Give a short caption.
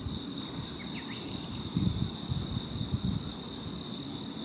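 An insect trilling steadily at a high pitch without a break.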